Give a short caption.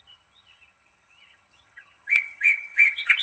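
A bird singing: faint twitters.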